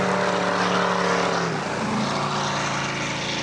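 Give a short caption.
Small motorboat's engine running hard at speed, its pitch slowly rising and falling as the boat passes and turns.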